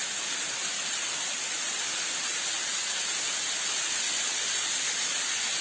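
Small mountain waterfall splashing down over rocks: a steady rush of falling water.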